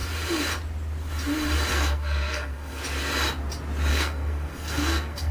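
A person breathing close to the microphone, a series of soft breaths about once a second, over a steady low hum.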